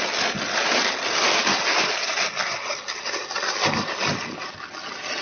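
Thin plastic bag crinkling and rustling as it is pulled off a camera body by hand, with irregular crackles and a couple of sharper ones about three and a half seconds in.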